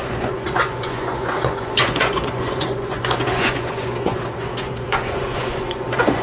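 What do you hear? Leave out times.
Hands pushing a fat electric-bike tire's bead over the wheel rim: rubber rubbing and creaking with scattered knocks and taps, over a steady low hum.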